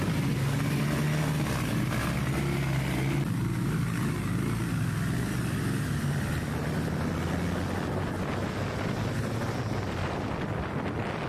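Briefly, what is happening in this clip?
Vehicle engine running under way, its pitch rising and falling with acceleration and gear changes, heard from a motorcycle riding behind the trike.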